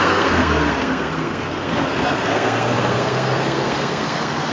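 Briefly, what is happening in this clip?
Road traffic passing on a highway: vehicle engines and road noise.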